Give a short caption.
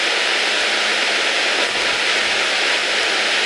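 Cabin noise of a Beechcraft Bonanza F33A during the landing on short final and the rollout, heard as a steady, even hiss with no clear engine note.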